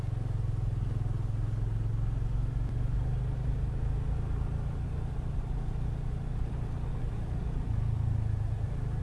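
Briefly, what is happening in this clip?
Yamaha motorcycle's engine running steadily under way, its note shifting in pitch a few times.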